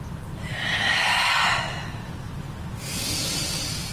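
A woman breathing deeply and audibly: a long exhale about a second in, the loudest sound, then a fainter, hissier inhale near the end.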